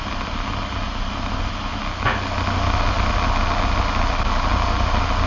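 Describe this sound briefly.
Cabin noise of a Cessna 208B Grand Caravan in flight, heard from the cockpit: the PT6A turboprop engine and propeller drone steadily, with several steady tones over a deep rumble.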